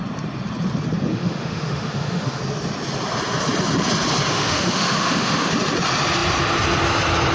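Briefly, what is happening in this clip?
Airbus A330 twin-jet airliner on its landing roll just after touchdown.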